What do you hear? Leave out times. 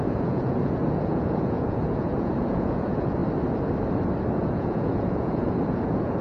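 Steady rushing of river water, an even noise with no break or change.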